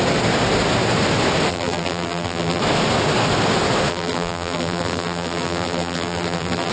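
Steady, even rushing of ocean surf breaking and washing up a sandy beach.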